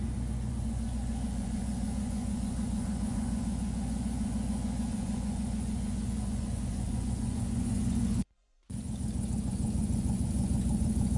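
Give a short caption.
A 1964 Chevrolet Impala's V8 idling steadily just after start-up, heard through its newly fitted dual exhaust with Magnaflow mufflers, with a little exhaust leak that the owner thinks is at a clamp.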